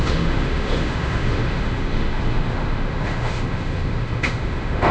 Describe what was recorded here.
In front of the supermarket, Traffic Sound